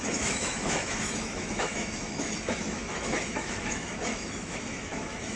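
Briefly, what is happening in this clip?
Pakistan Railways passenger coaches rolling slowly over the track, heard from aboard.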